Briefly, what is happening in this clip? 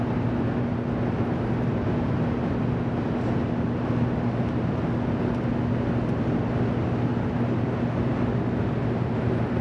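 Steady machinery hum of the Hoover Dam powerhouse's hydroelectric generators: a low, even tone under a constant rushing noise.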